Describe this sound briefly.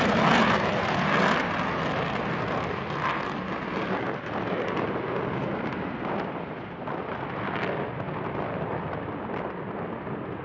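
Jet noise from a B-1B bomber's four afterburning turbofan engines on takeoff, with scattered crackles.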